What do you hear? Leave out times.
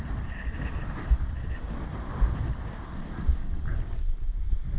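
Strong gusty wind, around 30 to 40 knots, buffeting the microphone in a loud rumble, with surf and whitewater washing and splashing around.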